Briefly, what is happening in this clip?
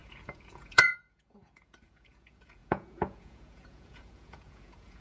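Spoon and spatula knocking and scraping against a glass measuring cup while flour and water are mixed into a batter, in scattered sharp clinks.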